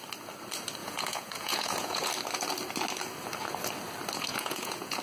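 Small clear plastic zip-lock bag crinkling as fingers handle it: faint, irregular crackles and small ticks.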